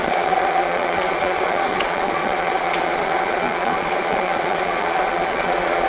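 Steady rush of an indoor shooting range's ventilation, with a few faint clicks as cartridges are handled and loaded at the bench.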